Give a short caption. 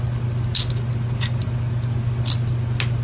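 Sharp, irregular small clicks and taps of machine screws and a printed extruder hub part being handled and fitted by hand, over a steady low hum.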